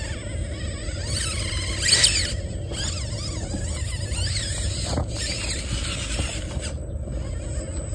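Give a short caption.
Micro RC rock crawler's electric motor and gear drive whining in short spurts, the pitch rising and falling with the throttle as it climbs rock.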